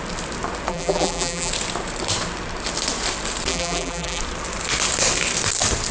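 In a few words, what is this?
gift wrap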